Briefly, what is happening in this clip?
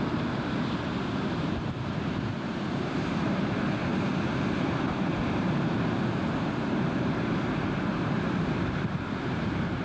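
Rough sea washing and waves breaking, with strong wind buffeting the microphone; a steady rushing noise with no distinct engine tone.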